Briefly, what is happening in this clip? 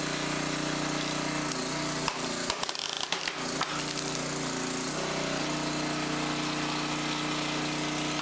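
A 10 HP Briggs & Stratton Intek single-cylinder engine runs steadily, driving the hydraulic pump of a log splitter as the ram pushes a log through the wedge.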